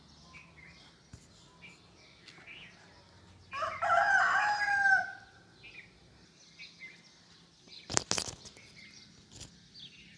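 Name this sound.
rooster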